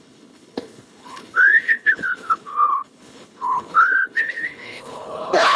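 A man whistling a short tune, one clear note gliding up and down. A sharp click comes about half a second in, and near the end the whistle gives way to a loud burst of voice.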